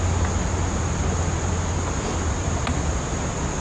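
Steady high-pitched drone of insects, with one sharp click about three seconds in as the folded cane chair is drawn out of its fabric carrying case.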